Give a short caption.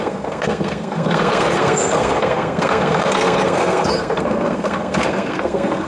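Antique hand-lever wooden-tub washing machine being worked back and forth, its gearing and flywheel mechanism clattering with rapid clicking.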